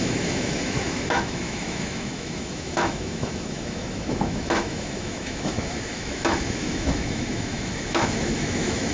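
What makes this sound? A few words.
hand tool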